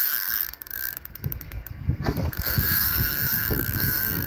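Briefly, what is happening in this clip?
Spinning reel ratcheting as its drag gives line and its handle is cranked while a hooked fish runs, in uneven spells with short lulls.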